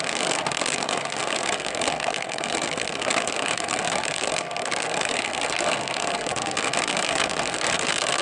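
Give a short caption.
Steady rushing wind over the microphone, mixed with tyre noise on asphalt, while riding along a paved road.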